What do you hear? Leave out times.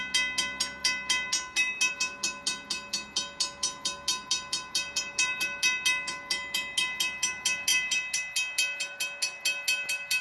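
Railroad grade-crossing warning bell ringing in rapid, even strikes. It switches on suddenly as the train approaches and rings on steadily at the same pitch.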